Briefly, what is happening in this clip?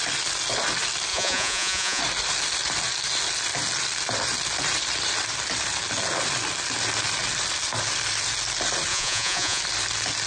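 Marinated chicken pieces frying in hot oil in a pan: a steady sizzle, with scattered clicks and scrapes of a spatula stirring them.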